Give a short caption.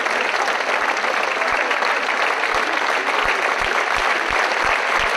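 Concert audience applauding steadily, with a dense wash of clapping.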